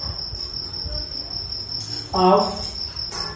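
A cricket trills continuously on one steady high pitch. A man says a single word about two and a half seconds in, and a marker makes faint strokes on a whiteboard.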